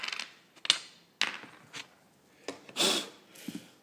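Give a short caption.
Metal drilling-template rail and its stops being handled and lifted off a board.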